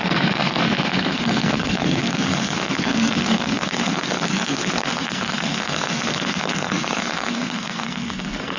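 Steady rain falling on a fabric umbrella canopy overhead, the drops making many small, close taps.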